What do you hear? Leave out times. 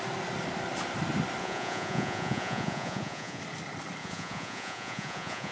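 Marine travel lift running as it hoists a sailboat out of the water in slings.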